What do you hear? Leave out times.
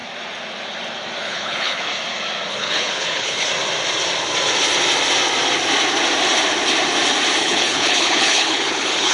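The two GEnx turbofans of a Boeing 787 on landing approach, throttled back to low thrust as the airliner passes overhead.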